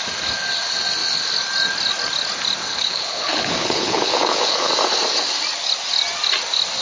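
Insects chirping in a steady, high, pulsing trill. Faint rustling in the middle and a couple of light clicks near the end.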